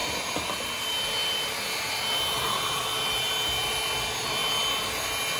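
Tamong cordless stick vacuum running steadily, a rush of air with a steady high whine from its motor, as it sucks up wood chips and bits of styrofoam.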